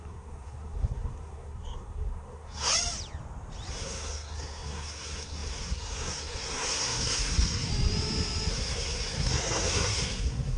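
Brushless motors and propellers of a 210-size 3D-printed FPV quadcopter spin up with a sharp rising whine about two and a half seconds in. They then whine in flight, the pitch rising and falling with the throttle, and grow louder before stopping abruptly near the end. Low wind rumble on the microphone runs underneath.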